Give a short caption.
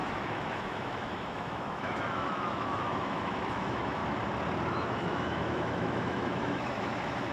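An emergency vehicle siren wailing, its pitch sweeping up and down, heard in two stretches over steady road traffic.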